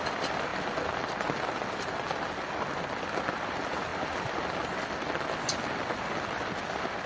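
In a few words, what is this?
rain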